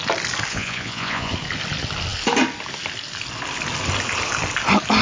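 Whole fish frying in a pan of hot oil, a steady sizzle and bubbling. Two brief louder noises cut in, about halfway through and near the end.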